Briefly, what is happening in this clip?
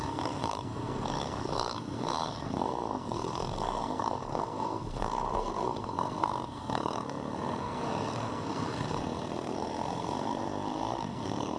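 Pit bike's small single-cylinder engine running hard on a dirt track, its pitch rising and falling as it revs up and shifts through the gears.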